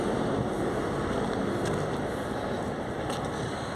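Steady street noise: a low rumble of road traffic that eases slightly towards the end.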